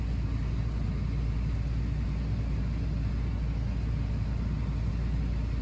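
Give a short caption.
Steady low diesel drone of harvesting machinery heard from inside a tractor cab running beside a John Deere 9660 STS combine harvesting corn.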